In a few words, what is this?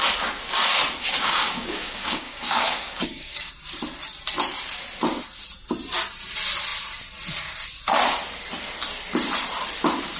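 cooking utensils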